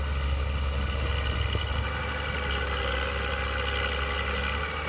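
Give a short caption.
Diesel hydraulic excavators working: a steady engine drone with a high whine that slowly rises and falls, and a few sharp knocks as the bucket works the earth.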